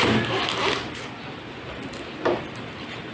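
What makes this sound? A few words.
kitchen utensils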